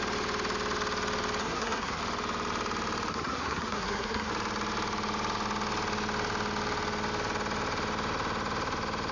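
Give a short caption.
Detroit Diesel 1-71 single-cylinder two-stroke diesel engine running steadily with an even knock, its speed unchanging.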